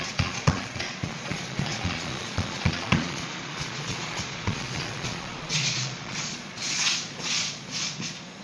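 Palm patting and pressing a round of semolina dough flat on a metal tray: a run of soft slaps and taps, about two or three a second, then rubbing strokes as the surface is smoothed, over a faint low hum.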